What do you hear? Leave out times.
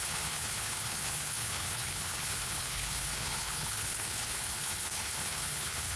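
Chicken pieces frying in oil in a pan, sizzling steadily as they are left to brown.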